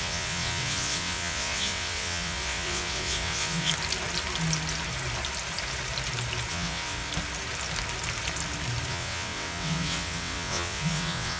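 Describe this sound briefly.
Diced potatoes, carrots and bell pepper frying in oil in a pan: a steady sizzle full of small crackles and pops.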